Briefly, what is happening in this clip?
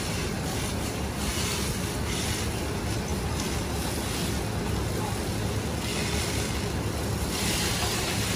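Fire hose stream spraying with a steady hiss onto the smoking rear hopper of a burning garbage truck, over the continuous low rumble of a heavy engine running.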